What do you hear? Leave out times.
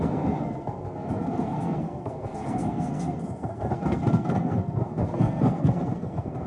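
A model train running past close by, a steady rumble with frequent clicks of its wheels over the rail joints.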